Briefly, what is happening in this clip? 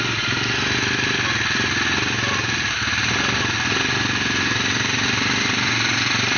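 ATV engine running at a steady, unchanging pitch, without revving up or down.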